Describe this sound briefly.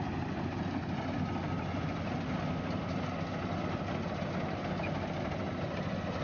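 FMWORLD rice combine harvester running steadily under load while cutting and threshing rice, a steady mechanical drone with a thin steady whine above it.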